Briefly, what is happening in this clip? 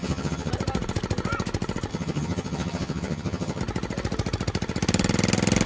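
Small motorcycle engine idling with a rapid, even putter.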